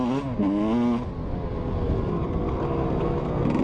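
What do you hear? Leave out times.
Suzuki RM125 two-stroke motocross bike engine, heard from the rider's helmet, revving up hard and falling back again and again as it accelerates, shifts and backs off for corners on a dirt track.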